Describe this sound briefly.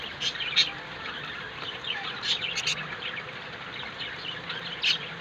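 Budgerigars chattering in a cage: a steady stream of short, high chirps and squawks, with a few louder calls standing out.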